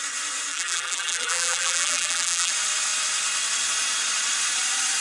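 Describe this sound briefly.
Model locomotive's small electric motor and gearing running on a bench power supply, a rough buzzing whine.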